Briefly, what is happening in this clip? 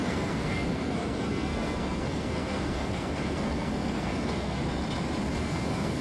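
Steady low rumble of a moving vehicle, unbroken and even in level throughout.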